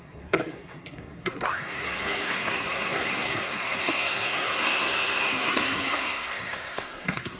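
Electric hand mixer whipping egg whites to stiff peaks in a plastic jug under a splash guard: a couple of knocks, then the motor whines up about two seconds in, runs steadily, and winds down near the end.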